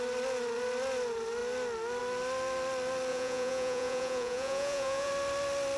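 Quadcopter's electric motors and propellers whining steadily, heard close from the onboard camera, the pitch dipping briefly a couple of times as the throttle changes.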